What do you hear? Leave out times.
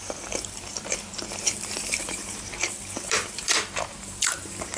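Close-miked chewing of a sushi roll: wet, irregular mouth sounds with soft crunches and a few louder smacks.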